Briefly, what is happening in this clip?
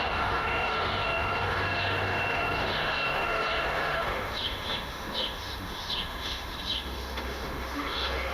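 Battery-electric JLG E300AJP boom lift's hydraulic pump motor whining as the boom is moved.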